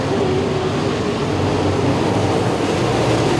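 Dirt-track open wheel modified race cars' engines running at speed around the oval: a steady engine drone over a wash of noise, growing slightly louder near the end.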